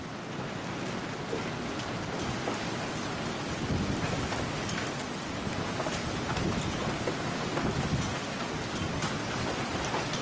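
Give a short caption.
Heavy rain mixed with hail pelting down, a dense steady hiss scattered with sharp ticks of stones striking.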